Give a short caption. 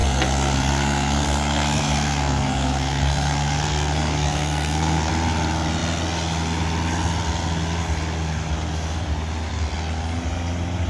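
Mahindra 575 DI tractor's four-cylinder diesel engine labouring under heavy load as it tows a full trolley uphill, a steady drone.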